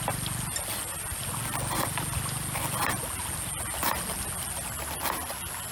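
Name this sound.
knife chopping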